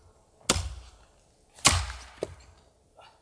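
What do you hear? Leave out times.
Wood being struck hard.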